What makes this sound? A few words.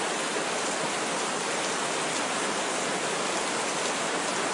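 rain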